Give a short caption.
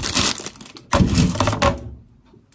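Kitchen knife cutting through raw carrots and knocking on a cutting board.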